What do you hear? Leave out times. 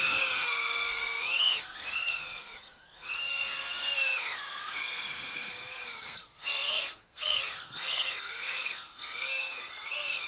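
Eachine Aurora 90 micro quadcopter's motors whining as picked up by its onboard camera. The pitch rises and falls constantly with throttle.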